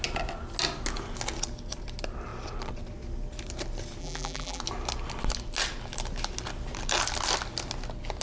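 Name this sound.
card pack wrapper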